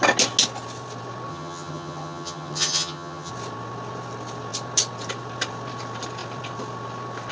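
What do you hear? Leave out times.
Occasional clinks and clanks of metal tools and scooter parts being handled and set down.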